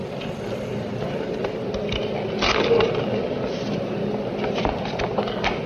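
An awards envelope being opened at a microphone: paper crackling and tearing in a few sharp crackles, the loudest about two and a half seconds in, against the steady hiss of an old broadcast recording.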